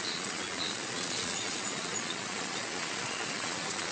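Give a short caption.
Eurasian red squirrel gnawing through a hazelnut shell close by, faint scattered ticks and scraping over a steady outdoor hiss, with a few faint high chirps from small birds.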